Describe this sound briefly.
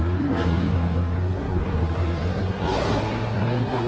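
A motor vehicle engine running nearby.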